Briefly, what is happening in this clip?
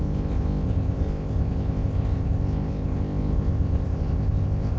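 A steady low hum with many evenly spaced overtones, holding level without change.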